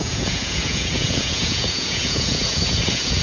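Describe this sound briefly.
Railway carriage rolling on the rails with a steady rumble, its wheels squealing in several high, shifting tones as the train rounds a curve.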